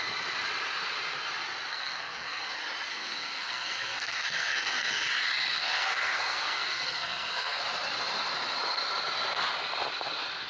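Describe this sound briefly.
Hornby model steam locomotive running on the track, its small electric motor whirring and its wheels running on the rails.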